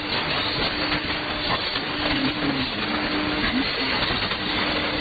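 Shortwave AM reception of a weak broadcast signal on 6100 kHz, mostly buried in loud, steady static and hiss, with a faint low tone coming and going underneath.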